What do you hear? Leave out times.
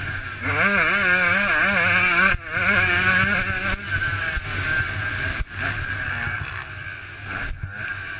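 Motocross bike engine heard from the rider's helmet camera while riding a dirt track, revving up and dropping back over and over as the throttle is opened and shut.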